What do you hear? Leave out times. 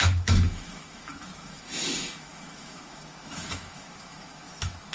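Hand tools working on a Fordson Major tractor engine's cylinder head.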